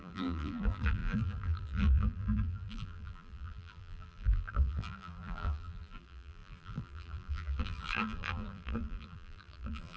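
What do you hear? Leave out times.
Underwater dive sound heard through a camera housing.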